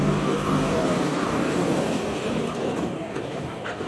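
JCB backhoe loader's diesel engine running hard under load, blowing black exhaust smoke. It is loudest in about the first second, then runs steadily.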